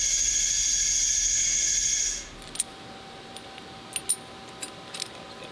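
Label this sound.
lathe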